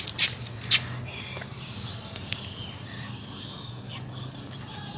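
Leaves brushing and rustling against the handheld phone three times in the first second, then faint high chirping, like small birds, over a steady low hum.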